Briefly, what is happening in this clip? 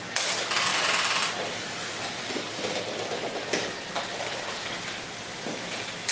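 Lego combat robots with spinning weapons fighting: small electric motors whirring as the weapons spin up, with repeated plastic clattering and knocks as the robots collide.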